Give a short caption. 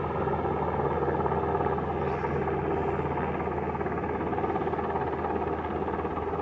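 Black Hawk helicopter hovering with a sling load on a long line, a steady drone of many tones.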